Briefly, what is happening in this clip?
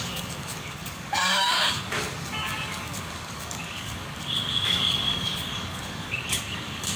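Domestic geese honking.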